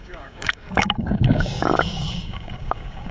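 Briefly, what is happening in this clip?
Water sloshing and slapping around a camera housing at the surface, with sharp clicks of water striking the housing as it dips in and out.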